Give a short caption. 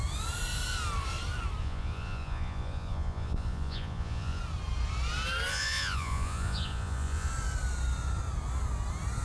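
BetaFPV Meteor75 brushless whoop drone in flight, its motors and props whining at a high pitch that rises and falls with the throttle.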